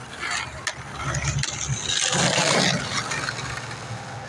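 Skateboard rolling on rough pavement with a low rumble and a few sharp clacks. About two seconds in comes a loud scraping rush lasting about a second.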